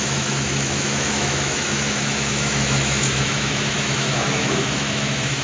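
Steady low mechanical hum from a running machine, an even drone with no breaks.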